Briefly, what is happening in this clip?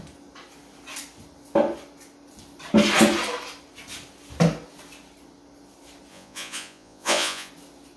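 Handling noise from working a thick climbing rope and binding wire on a plywood box: scattered rustles and knocks.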